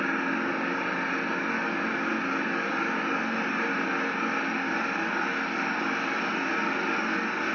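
Steady engine hum of a ship under way, under an even rushing noise of wind and water.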